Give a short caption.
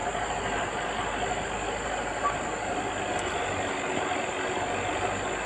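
Steady background noise with a faint hum, unchanging throughout, with no distinct knocks or splashes standing out.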